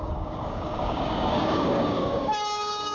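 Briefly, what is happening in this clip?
WAP-5 electric locomotive's horn sounding in repeated long blasts, the pitch shifting between blasts. The horn goes on, several tones together, as the train draws level.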